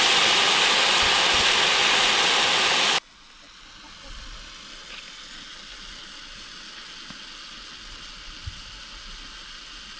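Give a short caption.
Pressure cooker venting steam through its lifted weight valve.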